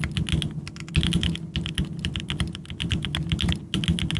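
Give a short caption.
Typing on a Think6.5 V2 aluminium 65% mechanical keyboard with lubed and filmed Mauve linear switches and PBT keycaps: a rapid, irregular run of keystrokes with a few brief pauses.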